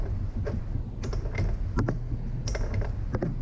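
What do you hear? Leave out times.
Irregular metal clicks and knocks of parts and a hand tool being fitted to the pump of a Wagner 1940 airless paint sprayer during reassembly, over a steady low hum.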